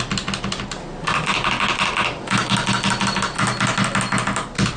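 Rapid typing on a Zebronics Nitro Pro mechanical keyboard with Outemu Red linear switches: fast runs of key clicks and clacks. There is a brief lull about a second in, then quicker, louder runs.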